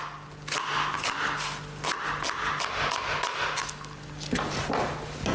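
Chef's knife chopping leek on a plastic cutting board: sharp, irregular knocks of the blade on the board, about two a second, with a short pause after the middle. A steady low hum runs underneath.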